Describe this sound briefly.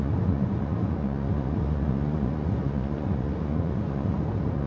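Car driving on a highway, heard inside the cabin.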